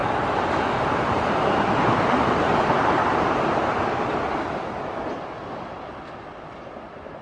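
Metro-North electric multiple-unit commuter train passing at speed: a steady rush of wheel and rail noise that fades away over the last three seconds as the train recedes.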